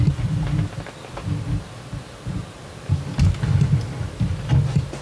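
Irregular light knocks and bumps with a few sharper clicks, the loudest click about three seconds in: metal tools and parts handled on a wooden workbench.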